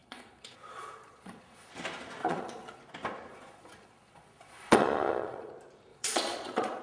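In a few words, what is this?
knocks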